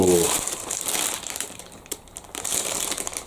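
Plastic snack packaging crinkling as it is handled, in irregular bursts with short pauses between them.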